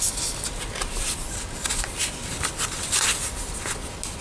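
Paper rustling and scraping as the card and paper pages of a handmade scrapbook mini-album are handled and turned, in short irregular strokes, the loudest about three seconds in.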